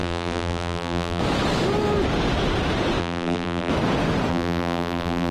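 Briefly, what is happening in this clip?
Whitewater rapids rushing in a steady wash of water noise.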